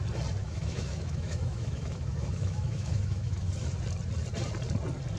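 Steady outdoor background noise: a continuous low rumble under an even hiss, with no distinct events.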